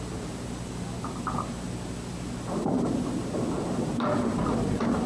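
Candlepin bowling: a ball rolls down the wooden lane from about two and a half seconds in, then sharp clacks as it strikes the pins, the loudest near the end of the roll.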